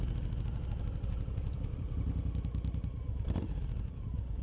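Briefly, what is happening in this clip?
Suzuki Boulevard M109R's big V-twin engine running steadily with a deep, even pulse as the bike rolls along at low speed.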